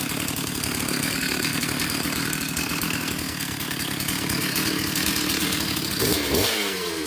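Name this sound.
chainsaw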